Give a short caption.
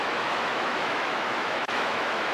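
CB radio static: steady hiss from the receiver between transmissions.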